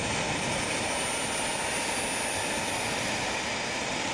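Model jet's miniature gas turbine running on the ground with a loud, steady roar and a high whine that creeps up slightly in pitch, then holds.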